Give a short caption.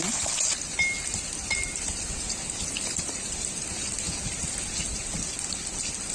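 Pieces of fish sizzling as they fry in oil in a black iron kadai.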